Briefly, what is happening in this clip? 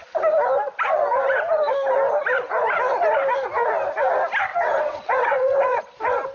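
A pack of bear hounds baying at a treed bear, many barks and bawls overlapping without a break.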